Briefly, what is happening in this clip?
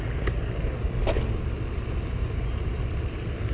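Wind buffeting a chest-mounted camera's microphone as a steady low rumble. A few faint, sharp clicks come from handling the spinning rod and reel.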